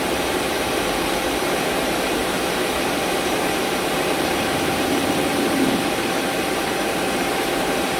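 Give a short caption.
Hafco AL-356V metal lathe starting up.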